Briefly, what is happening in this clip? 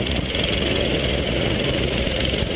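Go-kart engines running at racing speed, the driver's own kart and others close ahead, heard from the driver's helmet as a steady, dense, muffled engine noise.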